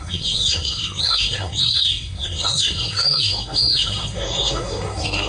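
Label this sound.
chicken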